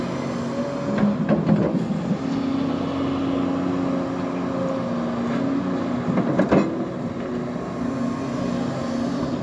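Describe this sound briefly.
Hyundai excavator's diesel engine running under load, its note swelling and easing as the boom and bucket move. A few knocks and scrapes of the bucket in gravel.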